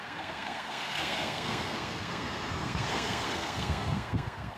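Small waves breaking and washing up onto a pebble beach, with gusts of wind buffeting the microphone, heavier in the second half.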